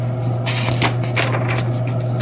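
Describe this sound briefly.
Paper pages of a picture book being turned by hand, rustling with a few short, sharp flicks, over a steady low hum.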